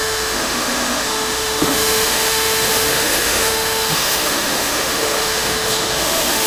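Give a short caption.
Wet/dry shop vacuum running steadily, with an even whine over a rushing hiss, as it draws up the leftover water in a drained hot tub; a few light knocks sound along the way.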